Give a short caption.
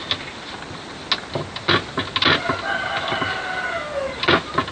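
Scattered clicks and sharp knocks as a ceramic lamp socket is fastened onto a ceiling-light fixture with a screwdriver.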